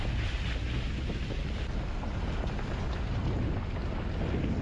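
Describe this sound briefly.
Jeep Wrangler JL driving.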